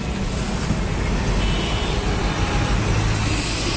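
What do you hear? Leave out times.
Street traffic noise: a steady rumble of passing motor vehicles, with a few faint, brief higher tones.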